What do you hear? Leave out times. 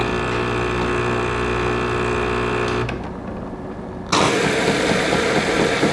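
Jura S8 super-automatic espresso machine making a flat white.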